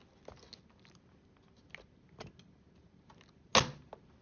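Plastic clips of a Sony Vaio laptop's top case clicking and creaking as it is prised off by hand, with one loud sharp snap near the end as a clip lets go.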